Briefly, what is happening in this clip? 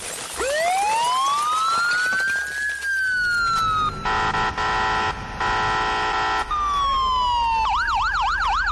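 Fire engine siren: a slow wail that rises and falls, two steady horn blasts.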